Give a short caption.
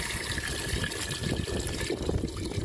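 Coconut milk poured in a steady, unbroken stream from a steel vessel into a clay pot, splashing and filling over the chicken inside.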